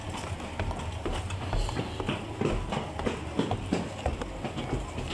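Footsteps climbing stairs with metal-edged treads: a run of short, irregular knocks, several a second, over a steady low rumble.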